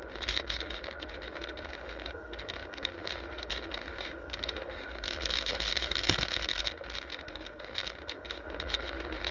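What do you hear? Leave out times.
Ride noise from a camera mounted on a moving bicycle: a steady low rumble of wind on the microphone, with rattles and a few sharper knocks as the bike rolls over the uneven road surface.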